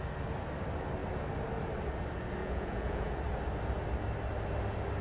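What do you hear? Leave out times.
Diesel engines of construction machines running, mixed with motorway traffic noise.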